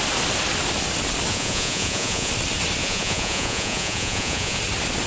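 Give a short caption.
Single-cylinder diesel engine of a two-wheel tractor running steadily under load, belt-driving a coffee huller that is milling dried coffee cherries. Its rapid firing beats mix with a steady high hiss and rattle from the huller.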